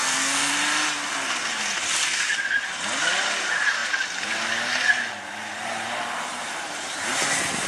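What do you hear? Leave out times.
Rally car engine revving hard, its pitch rising and falling again and again as it is driven flat out around a tight course, with tyres squealing in the corners.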